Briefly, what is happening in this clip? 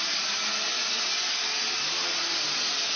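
Vacuum cleaner running on carpet, a steady motor hum with a loud airy hiss.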